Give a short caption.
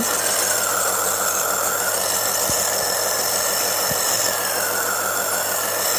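An Omron CompAIR compressor nebulizer switched on and running: a steady electric compressor hum with a hiss of air, holding level.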